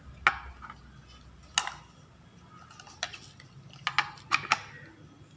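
Clear plastic toy globe and its plastic stand clicking and knocking against each other as they are handled and fitted together: a handful of light, scattered clicks, several coming close together near the end.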